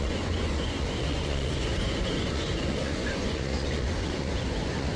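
Beach ambience: a steady low rumble with no clear events in it.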